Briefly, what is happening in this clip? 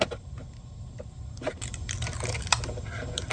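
Scattered small clicks, taps and brief rustling as hands handle phone parts on a table, over a steady low hum.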